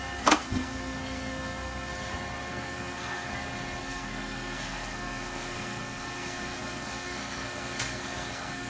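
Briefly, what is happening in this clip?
Industrial machinery running.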